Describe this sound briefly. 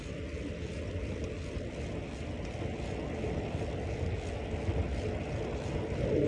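Wind and road noise from riding a bicycle at speed.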